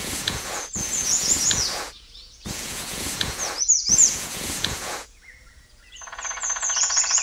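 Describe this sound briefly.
Small birds chirp and sing throughout.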